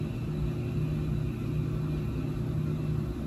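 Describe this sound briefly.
Steady low background hum with a faint hiss, even and unchanging throughout.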